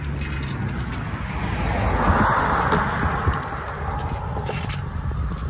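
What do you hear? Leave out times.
A bicycle ride heard through a phone clamped to the handlebars: wind rumble on the microphone with scattered knocks and rattles as the mount shakes over bumps in the sidewalk.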